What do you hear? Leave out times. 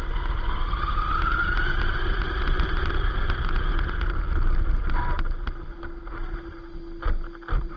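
Arrma Vorteks Boost RC car running, heard from its onboard camera: the electric motor's whine rises and falls in pitch with the throttle over a constant rumble of tyres and wind on the microphone.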